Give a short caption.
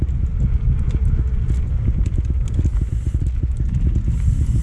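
Mountain bike racing down a rough enduro trail, heard from an on-board camera: heavy wind rumble on the microphone and a constant fast clatter and knocking of the bike over the ground.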